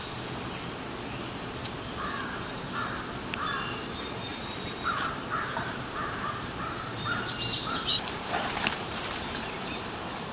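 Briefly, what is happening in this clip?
Woodland ambience.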